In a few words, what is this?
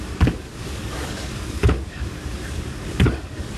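footsteps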